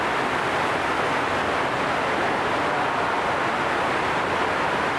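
FlowRider surf simulator's thin sheet of water pumped at high speed up the padded ride surface, making a loud, steady rush of water with no let-up.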